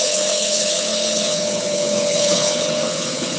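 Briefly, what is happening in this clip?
Mollar HPW500 500-watt electric pressure washer running with a steady whine while its pump draws water.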